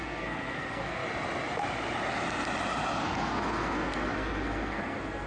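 Nissan Cube car driving slowly away at low speed, its engine and tyre noise swelling and then easing off. A single sharp click comes about one and a half seconds in.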